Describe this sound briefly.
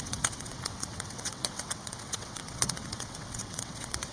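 Thunderstorm.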